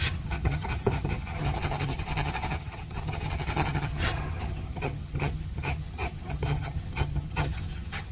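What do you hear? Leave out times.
Staedtler Karat watercolour pencil scratching across paper in many quick short strokes, laying in and blending shading, over a steady low hum.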